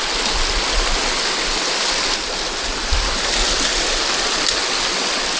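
Creek water rushing steadily, with a low rumble of wind on the microphone, strongest at the start, and one sharp click about four and a half seconds in.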